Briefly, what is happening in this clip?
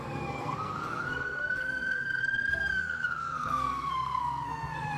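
Fire engine siren wailing: a pitch that slowly falls, sweeps quickly back up and falls again, over a steady low rumble from the ladder truck.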